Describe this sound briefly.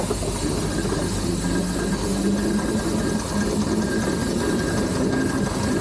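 Steam traction engine on the move.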